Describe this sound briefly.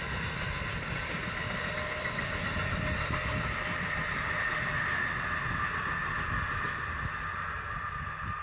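Amtrak passenger train hauled by an electric locomotive passing at speed.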